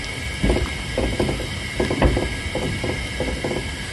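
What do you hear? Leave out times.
Doenjang stew bubbling at a simmer in a pan.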